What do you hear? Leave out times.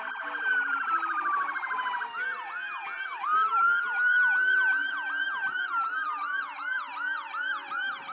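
Several emergency-vehicle sirens on passing fire trucks and other emergency vehicles sounding at once.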